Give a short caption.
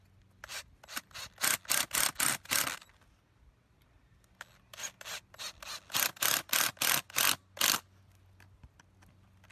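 Craftsman cordless drill driving screws into a small wooden block, running in several runs of rapid pulses with pauses between.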